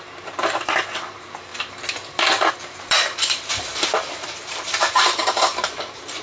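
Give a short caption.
Workbench handling noises: a metal bar clamp slid along its rail and its red jaws set and tightened against oak boards, giving scattered sharp clicks, knocks and metallic clatters.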